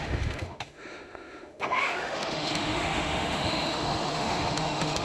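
Battery-powered ride-on toy car running along asphalt: a steady electric motor hum with tyre noise, setting in about one and a half seconds in.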